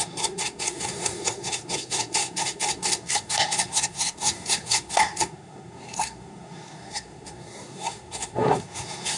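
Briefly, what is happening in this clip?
A dry bristle paintbrush scrubbing inside a tube-amp's sheet-metal chassis.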